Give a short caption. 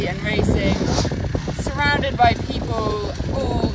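Strong wind buffeting the microphone, a dense low rumble, with a woman talking underneath and her words largely drowned out.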